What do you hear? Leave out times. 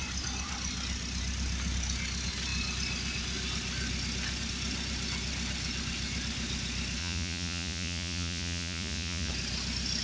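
Car engine idling cold, its exhaust running at the tailpipe with a steady, even low pulsing.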